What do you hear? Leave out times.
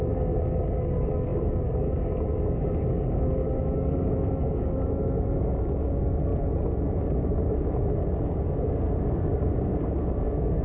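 Wind buffeting an action camera's microphone while riding, a steady low rumble.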